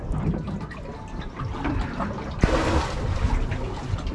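Water lapping and trickling against a boat's hull, with a sudden short rush of sound, starting with a sharp click, a little past halfway.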